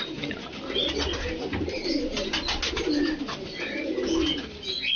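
Domestic pigeons cooing together, several overlapping low warbling coos, with a few sharp clicks among them.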